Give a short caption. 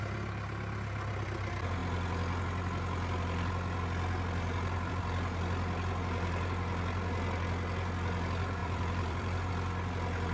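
Sonalika DI 750 Sikander tractor's diesel engine running at a steady speed with a deep, even note.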